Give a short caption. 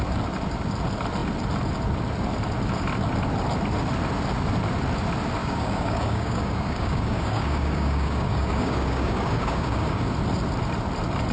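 Steady wind and rolling noise from a moving bicycle, picked up by a handlebar-mounted action camera.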